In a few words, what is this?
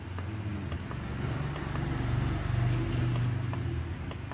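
vehicle engine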